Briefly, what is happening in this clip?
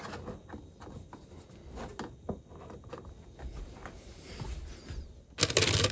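Cardboard and plastic pieces being handled: light scattered taps and rustles.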